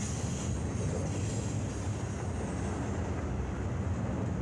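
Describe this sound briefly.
Double-stack intermodal freight cars rolling past: a steady, loud rumble of steel wheels on rail. Brief high wheel squeals come now and then.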